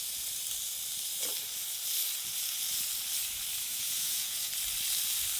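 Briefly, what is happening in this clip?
Food frying in a pan.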